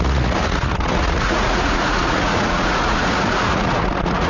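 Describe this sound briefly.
Electric motor and propeller of an E-flite Commander RC plane, picked up by its onboard camera, with a loud rush of wind over the microphone.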